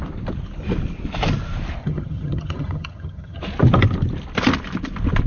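Knocks and a few heavy thumps from a fish being handled on the deck of a small fishing boat, loudest about three and a half and four seconds in. Beneath them is a steady low rumble of the boat and wind.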